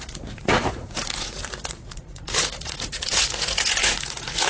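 Foil wrapper of a Tier One baseball card pack crinkling as it is torn and peeled back from the cards. There is one sharp crackle early, then steady crinkling from about halfway, loudest near the end.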